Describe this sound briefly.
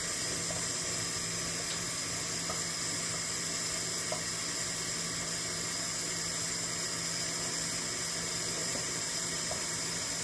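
Kitchen faucet running steadily into a stainless steel sink, the stream splashing over raw poultry being rinsed and turned by hand.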